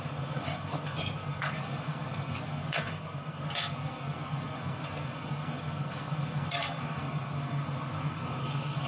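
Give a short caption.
Metal spatula scraping and clinking against a steel kadhai as fried parwal pieces are scooped out into a bowl: a scattered series of sharp clinks over a steady low hum.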